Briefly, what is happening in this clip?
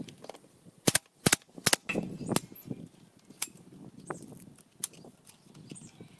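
Nail gun firing nails into pine boards, sharp shots in quick clusters of several at a time with pauses between, fastening the legs to a curved bench seat.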